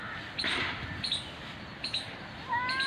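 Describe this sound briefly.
Cats yowling at each other in a face-off, the drawn-out, wavering caterwaul of an aggressive territorial standoff.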